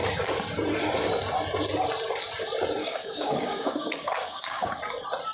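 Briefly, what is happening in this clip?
Close-up eating sounds: slurping instant noodles and wet chewing, with scattered sharp mouth clicks and smacks.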